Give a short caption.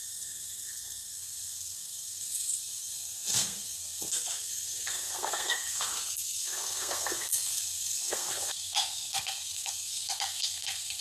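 Hot oil in an iron kadai crackling.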